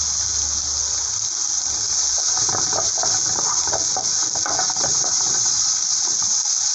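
Diced bacon, green bell pepper and garlic sizzling in oil in a frying pan, with a steady high hiss. From about two seconds in, a wooden spoon stirs through it in many short scraping strokes.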